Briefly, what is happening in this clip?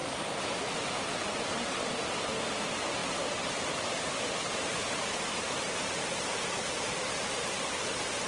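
Waterfall on a stream in flood, whitewater pouring over rock: a steady, unbroken rush of water.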